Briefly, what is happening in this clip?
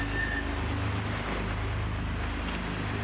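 Shannon-class lifeboat's twin diesel engines and waterjets running under way as the boat passes close, a loud, steady low rumble.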